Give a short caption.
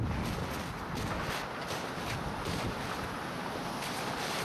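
Wind buffeting the microphone.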